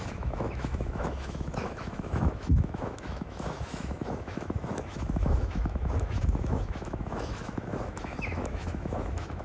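Footsteps on packed snow, an irregular run of soft steps over a low rumble on the microphone, with one sharp loud thump about two and a half seconds in.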